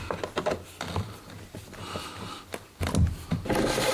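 Light metallic clicks and rattles of a Stihl chainsaw's chain and bar being handled while the chain is tensioned with a screwdriver. A few separate clicks come first, then a denser run of clicking and rattling near the end.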